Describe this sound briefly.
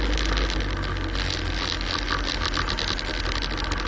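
Motorcycle riding along a road, recorded by a camera strapped to the bike: engine and road noise under heavy wind rumble on the microphone.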